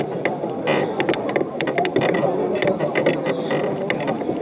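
Crowd walking in a street procession: low murmured voices and shuffling steps, with frequent sharp clicks and knocks at an irregular pace.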